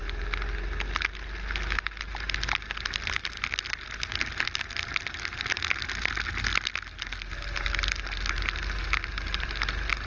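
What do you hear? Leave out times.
Wind and wet spray crackling and buffeting on a kart's onboard camera while driving on a rain-soaked track. The kart's engine is faintly heard under it, rising in pitch a few times as it accelerates.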